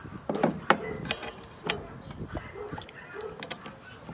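Pliers and small steel brake parts clicking and knocking against a drum brake shoe and a plastic bed liner, several sharp irregular clicks, while a C-clip is worked onto the shoe.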